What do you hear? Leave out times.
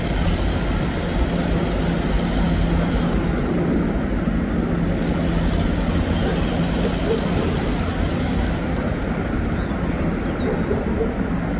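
A diesel train running in the distance: a steady low drone with a constant hum over a rumble that doesn't change.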